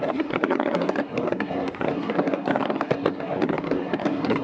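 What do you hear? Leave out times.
Fireworks display: a dense, continuous barrage of rapid bangs and crackles as aerial shells burst overhead.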